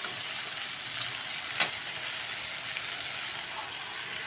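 Potatoes and peas frying in oil in a pan, a faint steady sizzle. A single sharp click comes a little under two seconds in.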